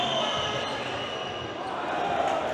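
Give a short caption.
Game sound from a basketball court: a ball bouncing on the hardwood floor.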